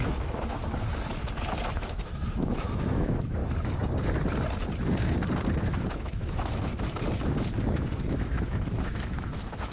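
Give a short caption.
Wind rushing over the microphone of a mountain biker's action camera at speed, mixed with tyre noise and rattling from the bike on a dry dirt trail.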